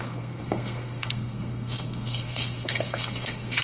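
A paper stencil handled and pressed onto bare skin by gloved hands: faint, scattered rustles, more of them in the second half, over a low steady hum.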